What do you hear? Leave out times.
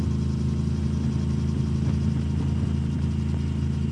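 2021 Triumph Speed Twin 1200's parallel-twin engine cruising at a steady, unchanging speed, heard through British Customs Turnout exhaust tips.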